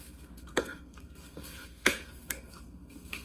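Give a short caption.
Eating sounds: a handful of short, scattered clicks and smacks from forks on serving platters and from chewing, over a faint steady low hum.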